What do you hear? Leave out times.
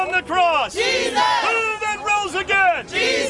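Loud, raised voices shouting, at times overlapping one another.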